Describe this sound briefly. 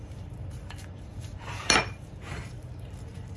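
Gloved hands working raw ground beef in a glass pie plate: faint soft handling and plastic-glove rustle over a steady low hum.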